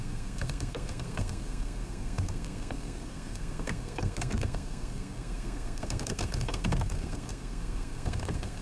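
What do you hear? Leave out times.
Typing on a computer keyboard: an uneven, steady run of key clicks.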